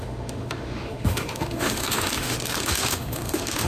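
Foil bubble-insulation liner inside a cardboard shipping box crinkling as hands pull and fold it open, with irregular crackling and small clicks.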